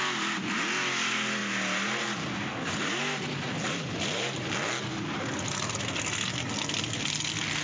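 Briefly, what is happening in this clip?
Big mud-truck race engines revving hard, the pitch rising and falling over and over as the throttle is worked through the jumps.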